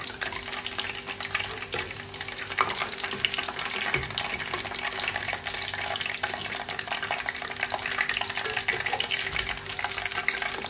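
Cauliflower florets deep-frying in hot oil in a steel pot: a steady, dense crackling sizzle, with a steady low hum underneath.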